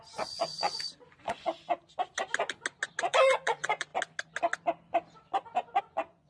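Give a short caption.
Indian game chickens clucking in quick runs of short clucks.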